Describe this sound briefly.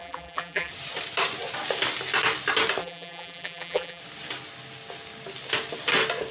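Wooden spatula tapping and scraping on a nonstick pan as chopped onion and garlic sauté in oil, with a light sizzle underneath.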